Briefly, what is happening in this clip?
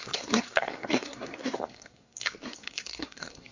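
Close-miked chewing of spicy noodles with Hot Cheetos, a dense run of crisp crunches and wet mouth sounds.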